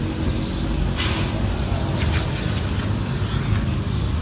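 Outdoor ambience: a steady low rumble with scattered short, high bird chirps, and a single sharp click right at the start.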